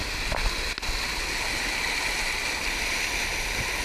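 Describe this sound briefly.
Cascading water of a jungle waterfall rushing steadily.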